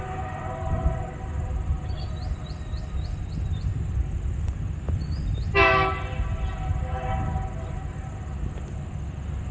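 Diesel locomotive's multi-tone air horn sounding two blasts as the train approaches a level crossing: one right at the start and a second about five and a half seconds in, each fading away after. A steady low rumble runs underneath.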